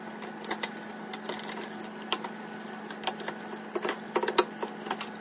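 Plastic wire-harness connectors being unclipped and pulled off a microwave's control circuit board by hand: scattered, irregular small clicks and rattles of plastic and wire.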